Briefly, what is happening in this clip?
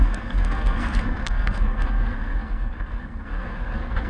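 Strong wind buffeting an action camera's microphone.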